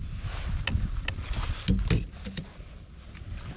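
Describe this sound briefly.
Sounds of a fishing kayak on the water: a steady low rumble with scattered knocks and clicks.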